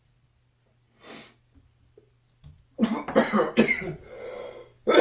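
A man coughing hard on a hit of hash vapour from a water pipe: three quick coughs about three seconds in, a drawn-out throaty sound, then a louder cough near the end.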